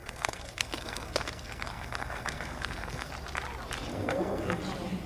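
Sparse, scattered hand claps from a small crowd over a low steady hum, with faint voices in the background near the end.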